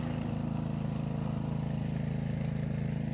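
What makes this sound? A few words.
engine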